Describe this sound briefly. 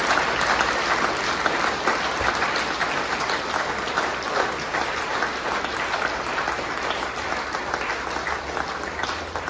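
Audience applauding.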